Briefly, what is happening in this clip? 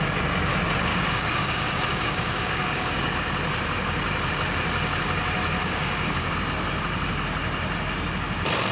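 Chevy 3500 flatbed dump truck's engine idling steadily.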